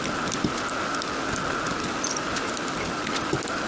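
Scattered light clicks and ticks as metal J clips and welded-wire cage panels are handled and fitted with J-clip pliers.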